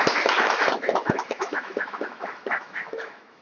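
Audience applause: a burst of clapping that is loudest at the start and dies away over about three seconds.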